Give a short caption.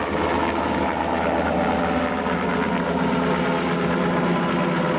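Sikorsky S-70i Firehawk helicopter lifting off and climbing overhead: continuous rotor and turbine engine noise with several steady engine tones, growing slightly louder as it passes overhead.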